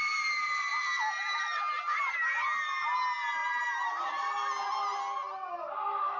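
Several women screaming with excited delight: one long, high shriek that swoops up at the start and holds for about five seconds, then gives way to lower, softer squeals.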